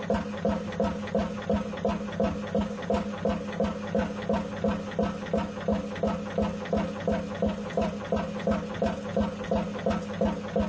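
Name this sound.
oil engine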